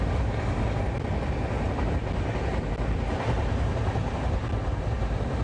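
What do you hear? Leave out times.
Express passenger train running along the track, a loud, steady rumble of wheels on rail.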